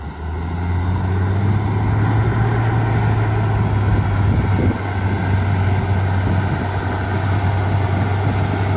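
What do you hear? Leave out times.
Heavy diesel engine of earthmoving machinery running hard, its low engine note stepping up and down in pitch.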